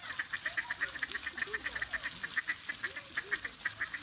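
Ducks calling in a fast, even run of short high calls, about eight a second.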